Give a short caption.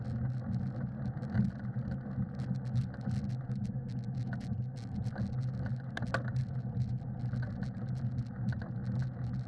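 Bicycle riding along a packed snowy trail: a steady low hum with scattered rattles and knocks.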